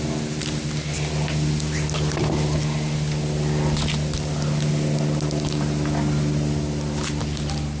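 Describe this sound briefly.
Clear plastic sleeves and card-backed paper prints being handled: scattered crinkles, rustles and small clicks over a steady low machine hum.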